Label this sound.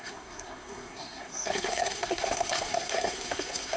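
samovar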